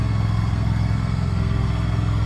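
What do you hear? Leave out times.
Small engine of a tracked shed mover running steadily while it moves a shed, a constant low hum with a thin, higher whine above it.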